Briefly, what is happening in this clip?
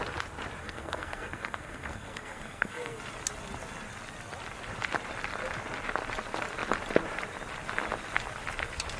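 Mountain bike tyres rolling over a loose gravel track, a faint steady crunch scattered with many small clicks and rattles from the bike.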